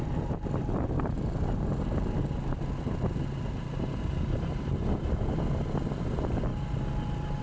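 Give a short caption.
A motor vehicle driving steadily along a road: its engine runs at an even hum, with wind buffeting the microphone.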